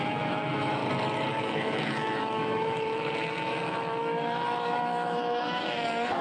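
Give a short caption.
Engines of several racing speedboats running together at high revs. Their overlapping tones hold steady and drift slowly in pitch as the boats race off.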